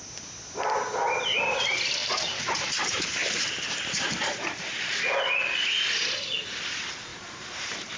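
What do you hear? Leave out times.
Caucasian Shepherd Dog vocalizing in short bursts.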